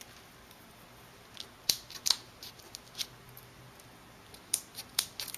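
Fingernails picking and peeling the paper backing off Stampin' Up! Dimensionals foam adhesive squares on cardstock: a scatter of small clicks and scratchy ticks, sharpest around two seconds in and again near five seconds in.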